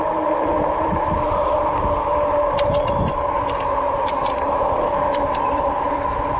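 Riding noise from a RadRover electric fat-tyre bike: a steady hum with a constant whine over a low rumble, with a few knocks and a scatter of light clicks and rattles in the middle as the bike goes over bumps.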